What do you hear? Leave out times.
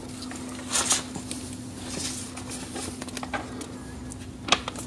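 Sheets of paper handled and swapped now and then.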